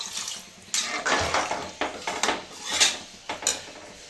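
A spatula stirring a watery curry in an aluminium pressure cooker: about six scraping, sloshing strokes against the pot, roughly two a second.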